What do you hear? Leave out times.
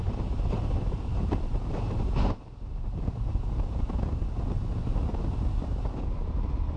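Harley-Davidson Street Glide's V-twin engine running at road speed, with wind rushing over the microphone.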